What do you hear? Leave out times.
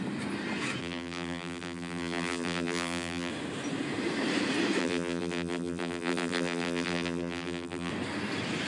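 CSX double-stack intermodal freight cars rolling past at speed: a steady rumble of steel wheels on rail.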